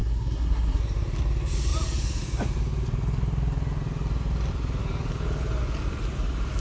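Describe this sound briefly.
Heavy truck's diesel engine running with a low, steady rumble.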